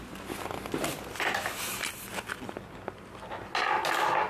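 Plastic play-dough moulds and tools clicking and clattering on a tabletop, with a louder burst of noise about four seconds in.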